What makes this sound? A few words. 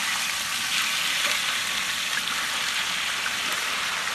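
frying chicken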